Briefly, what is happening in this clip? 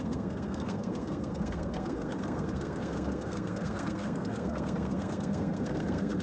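Miniature narrow-gauge steam locomotive running along the track with a steady rumbling clatter.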